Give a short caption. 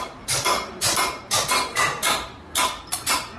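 Repeated hammer blows on steel tools set against a 4BD1 diesel cylinder head.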